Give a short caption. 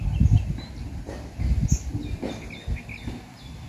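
Scattered short, high chirps of small birds, with intermittent low rumbling on the microphone underneath.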